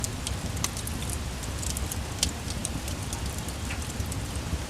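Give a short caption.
Wood fire burning in a fireplace, with scattered small crackles and pops over a low steady rumble.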